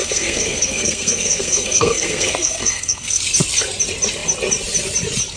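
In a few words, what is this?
insect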